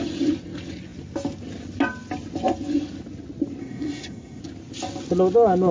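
Spoon stirring chunks of meat frying in a large metal pot over a wood fire, with scraping, soft sizzling and a sharp ringing clank of the spoon against the pot about one and a half seconds in.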